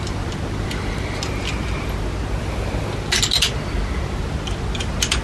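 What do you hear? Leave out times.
Hand wire stripper clicking and snipping as cable insulation is stripped: small clusters of sharp clicks spread through.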